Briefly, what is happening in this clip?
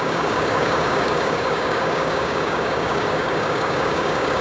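JR Kyushu KiHa 47 diesel railcar's engine idling steadily at the platform.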